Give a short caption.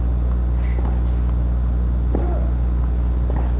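A steady low hum with several fixed low pitches, with faint short sounds over it and two sharp knocks close together late on.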